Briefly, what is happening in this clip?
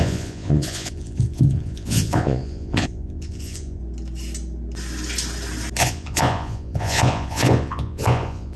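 Kitchen prep.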